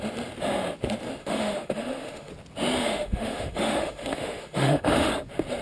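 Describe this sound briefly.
A trail runner's hard, fast panting, sped up along with the footage, mixed with footsteps and scuffs on rock and dry brush.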